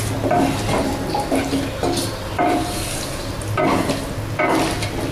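Wooden spatula stirring and scraping chickpea masala in a stainless steel sauté pan, knocking the pan several times with a brief metallic ring. A faint sizzle runs underneath as the masala is fried down without oil.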